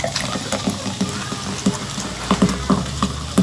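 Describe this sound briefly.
Close-up chewing and wet lip smacking while eating rice and dinuguan by hand: a string of small irregular mouth clicks and smacks.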